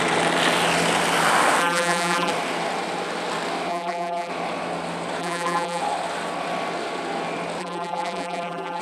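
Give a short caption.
Shark vacuum cleaner switched on and running over carpet, sucking up debris.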